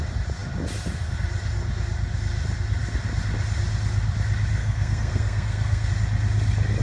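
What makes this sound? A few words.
diesel locomotive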